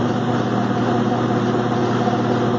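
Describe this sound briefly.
Vintage McGraw Edison Happy Home 20-inch box fan spinning up on its final test after repair, running with a steady hum and rush of air.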